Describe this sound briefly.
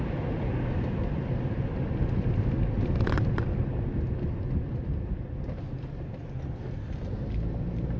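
A car driving.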